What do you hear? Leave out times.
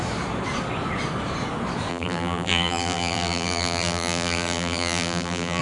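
Forest bird chorus: many small birds chirping and twittering over a steady background hiss, with a few slow gliding whistles.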